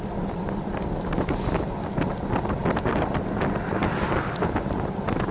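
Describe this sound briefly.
Wind buffeting the microphone of a bike-mounted camera as the bike rides along, with road rumble and scattered clicks and knocks.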